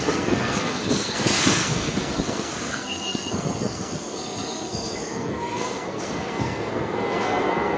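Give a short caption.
New York City subway trains in a station: a train on a far track clicks and gives short high wheel squeals.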